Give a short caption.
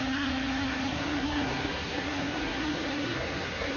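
Steady rushing of river rapids, with a steady low hum running through it.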